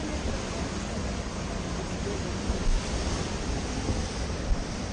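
Steady rush of river whitewater through a rapid, with wind buffeting the microphone. There are two brief low thumps, about three seconds and about four and a half seconds in.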